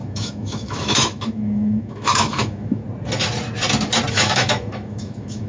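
Metal spoons clinking against each other and the dishwasher's wire rack as they are set in place: a string of sharp clinks, the loudest about a second in and several close together near the middle.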